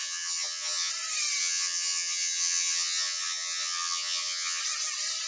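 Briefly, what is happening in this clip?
Wooden hammer handle sanded by hand in short, uneven strokes over a steady hum.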